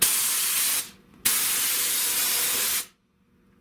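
Compressed-air glue spray gun spraying adhesive in two bursts, a short one and then a longer one of about a second and a half, each starting and stopping sharply. The air pressure is way too high and wants a regulator.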